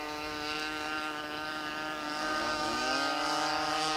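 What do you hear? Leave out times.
Twin DLE 30 single-cylinder two-stroke gas engines of a large RC model plane in flight, a steady propeller drone that grows slowly louder.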